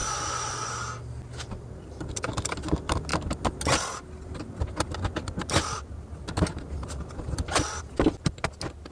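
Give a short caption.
Workshop handling sounds in a woodworking shop: scattered light clicks and knocks.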